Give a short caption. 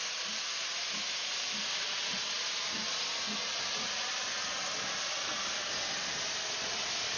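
Somerset & Dorset Joint Railway 7F 2-8-0 steam locomotive No. 53809 getting its train under way. Steam blows from its open cylinder drain cocks in a loud, steady hiss.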